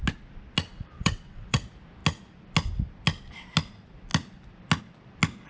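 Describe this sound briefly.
Hammer driving a steel chisel into a sandstone slab.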